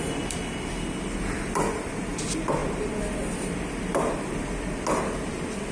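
Fingers tapping on the glass touchscreen of a Boxlight interactive flat panel: about five sharp taps roughly a second apart, over a steady low room hum.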